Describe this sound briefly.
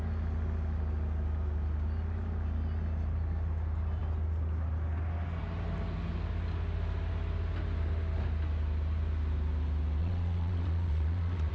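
Diesel engine of a JCB tracked excavator running steadily under load while it digs and slews, with a deep, even hum.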